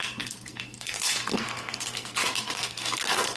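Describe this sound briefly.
Wrapper of a 2020-21 Upper Deck Series 1 hockey card pack being torn open and crinkled by hand.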